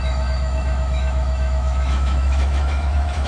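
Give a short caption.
Norfolk Southern SD60 diesel locomotive's engine rumbling under power as it pulls a string of covered hopper cars, with a whine that slowly rises in pitch as the train gathers speed.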